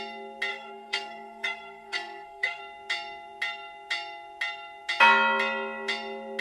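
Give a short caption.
Four church bells ringing a Maltese festive peal (mota).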